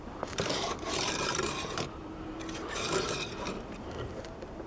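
Hot Wheels die-cast toy car rolling and skidding across a wooden tabletop as it is pushed to drift: a soft scraping rush of its small wheels on the wood. One long stretch lasts about a second and a half and a shorter one comes about three seconds in, with a couple of light clicks about half a second in.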